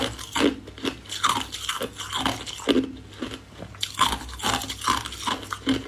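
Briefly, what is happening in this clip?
Hard ice cubes being bitten and chewed, a fast, uneven run of sharp cracks and crunches with short pauses.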